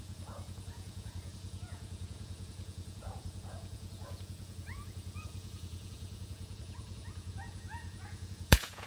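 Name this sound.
shotgun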